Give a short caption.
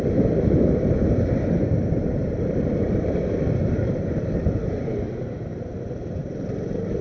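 A motorcycle on the move, heard from the bike itself: its engine running under a steady low rumble of wind and road noise.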